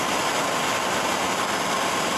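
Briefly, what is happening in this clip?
Handheld gas torch burning with a steady hiss as it heats a brass cable nipple for soldering.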